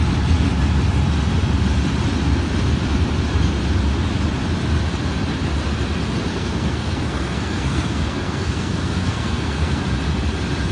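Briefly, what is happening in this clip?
Union Pacific freight train passing at close range.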